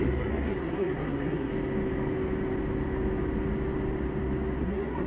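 Bobcat Toolcat 5600's diesel engine running steadily in the distance, slowly fading as the machine drives away.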